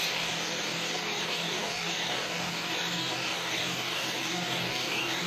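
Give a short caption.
Sawmill band saw cutting lengthwise through a mahogany log: a steady hiss of the blade in the wood over the machine's constant hum.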